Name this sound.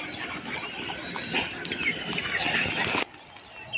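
frying oil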